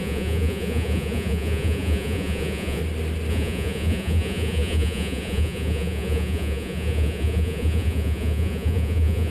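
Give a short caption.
Propeller engine of a single-engine aerobatic plane running steadily, a constant low drone heard inside the closed cockpit.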